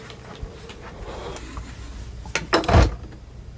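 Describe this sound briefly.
Handling noise: scattered light clicks and taps of plastic objects being moved.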